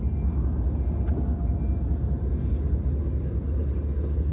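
Double-stack intermodal freight cars rolling past: a steady, loud rumble of steel wheels on rail, with a few faint short squeals.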